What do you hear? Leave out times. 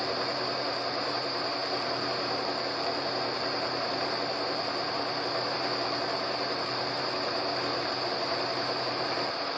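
Beaver VBRP turret milling machine running steadily, a chamfer cutter taking a light cut along the edge of thin ground flat steel to form a knife edge, with a high-pitched whine on top.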